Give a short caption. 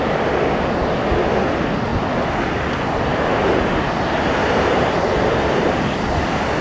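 Pacific Ocean surf washing steadily onto the beach, a continuous rushing wash, with wind gusting on the microphone in a low rumble.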